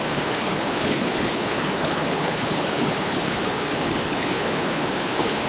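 Low, steady hiss of background noise with no distinct sound: room tone.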